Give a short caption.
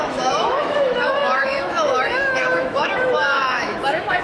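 Several people talking over one another, close and loud, with lively rising and falling exclamations; no other sound stands out.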